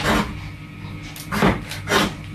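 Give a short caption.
Kitchen knife cutting raw potato on a wooden cutting board.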